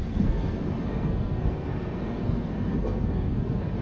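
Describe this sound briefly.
Shatabdi Express train under way: a steady rumble of wheels running on the rails.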